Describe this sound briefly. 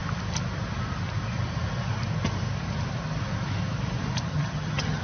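Steady low outdoor rumble with an even hiss over it, broken by a few brief sharp ticks.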